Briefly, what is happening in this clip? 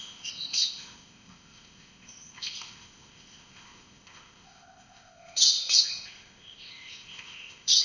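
Several caged lovebirds calling: high-pitched chirps and shrill calls in quick, overlapping bursts.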